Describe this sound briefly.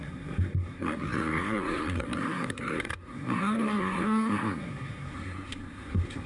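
Motocross bike engine heard close up on board, revving up and dropping off again and again as the rider accelerates, shifts and rolls off the throttle. Gusty wind rumble on the microphone runs under the engine.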